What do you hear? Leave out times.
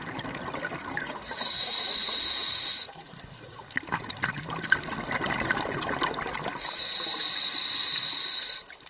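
Scuba diver breathing through a regulator: each inhale is a short hiss with a thin whistle, and each exhale is a longer rush of bubbling, several breaths in a row.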